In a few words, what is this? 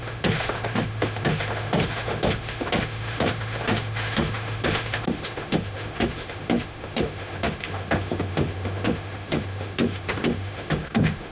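mattock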